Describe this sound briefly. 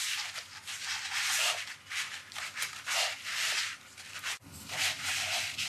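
Hands handling a fold-out cardboard Blu-ray disc case close to the microphone: continuous rustling and rubbing with short scraping strokes.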